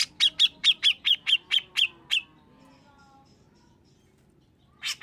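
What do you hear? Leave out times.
Grey-cheeked bulbul (cucak jenggot) giving its harsh, rapid 'mbeset' chatter.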